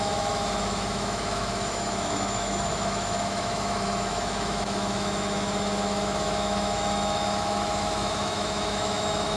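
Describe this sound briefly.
Indesit washing machine's drum in its final high-speed spin, at about 1000 rpm: a steady motor whine and drum rush with several held tones that drift slightly in pitch.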